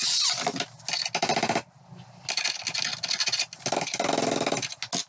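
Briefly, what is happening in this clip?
Mini die grinder with a carbide burr cutting the old needle roller bearing out of a classic Mini top suspension arm.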